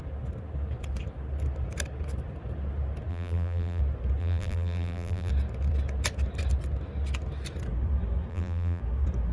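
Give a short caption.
Light clicks, taps and scrapes of small tools and parts being handled on a circuit board during soldering, over a steady low hum.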